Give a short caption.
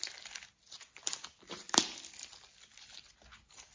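Thick glossy slime squeezed and kneaded by hand, giving runs of sticky crackles, clicks and small pops of trapped air, in bursts with two short silent pauses.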